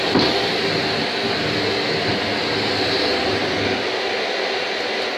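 Shark NV801UKT Duo Clean Lift-Away upright vacuum cleaner running steadily on a hard floor, with one sharp knock about half a second in. Near the end it is switched off and its motor begins to wind down.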